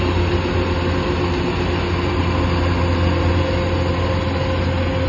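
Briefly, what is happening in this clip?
Kubota DC-105X rice combine harvester's diesel engine running steadily at a constant pitch while the machine cuts and threshes rice.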